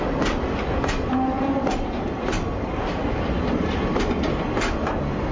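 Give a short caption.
Limestone hopper wagons of a freight train rolling past close by: a steady rumble with frequent sharp clicks as the wheels cross rail joints.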